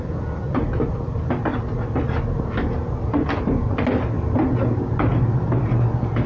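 A string of short, irregular knocks and clicks from handling as the camera is carried and moved about. The sharpest knock comes about three and a half seconds in.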